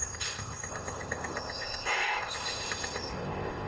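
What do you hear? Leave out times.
Steady low rumble of a campervan driving along a road.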